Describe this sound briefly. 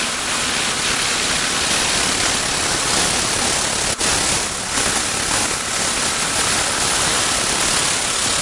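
Compressed-air blow gun hissing steadily, blowing chips out of a pocket being milled in an aluminium block, over the steady running of the milling machine's spindle.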